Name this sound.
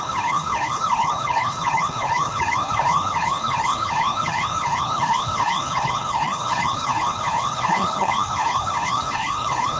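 siren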